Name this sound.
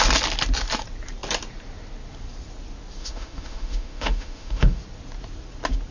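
card pack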